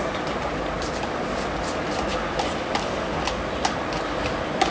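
Steady background hiss with faint, scattered small clicks from a plastic tub being handled by hand.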